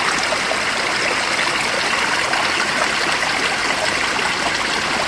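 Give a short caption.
Water trickling and splashing steadily down a stone rockery cascade into a garden pond.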